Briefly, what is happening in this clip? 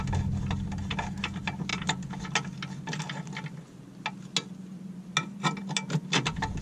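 Hand ratchet wrench clicking in quick runs as a bolt is worked loose under the car.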